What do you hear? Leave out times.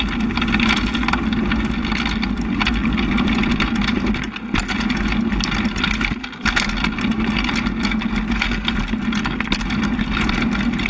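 Mountain bike front tyre rolling fast over a loose gravel trail, heard from a camera mounted low on the frame next to the tyre: a steady loud rumble with many sharp clicks and rattles of stones and bike parts. The noise drops briefly a few times.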